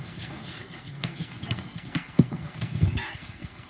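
Papers being handled and turned, with scattered light knocks and taps of objects on a table, a few heavier thumps in the second half.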